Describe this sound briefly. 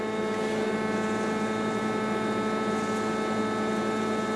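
CNC lathe idling with a steady electrical and hydraulic hum, its spindle stopped after a test cut.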